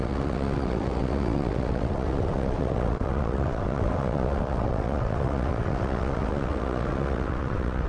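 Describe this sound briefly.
Car driving with steady road and engine noise.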